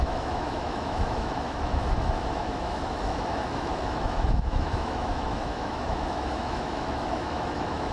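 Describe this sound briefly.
American Pacemaker 20x192 engine lathe running under a cut, its tool parting into the joint to take the blind end off a large telescopic hydraulic cylinder: a steady rumble with the grind of the cut.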